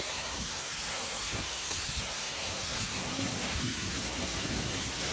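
Waterfall pouring into a shallow rock pool: a steady rushing of falling water.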